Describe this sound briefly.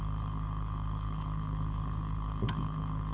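Steady mechanical hum from machinery on the bass boat, holding one even droning pitch throughout.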